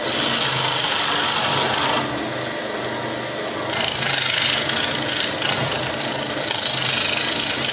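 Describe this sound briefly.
Wood lathe with a turning tool cutting the face of a spinning wooden blank, a steady scraping hiss of shavings coming off. Several short breaks where the tool leaves the wood.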